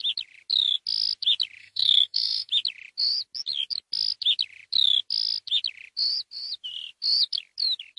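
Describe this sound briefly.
Eurasian skylark singing: a long, unbroken stream of rapid, high chirps and warbled trills.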